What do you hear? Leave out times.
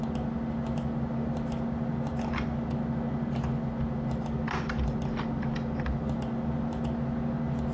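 Sparse, faint clicks of a computer mouse and keyboard.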